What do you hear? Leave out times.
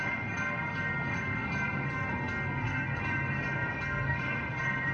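Railroad grade-crossing warning bell ringing steadily in rapid, even strokes while the crossing gates are down.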